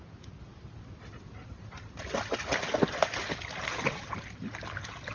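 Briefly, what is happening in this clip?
German shepherd splashing into a shallow pool and wading through the water.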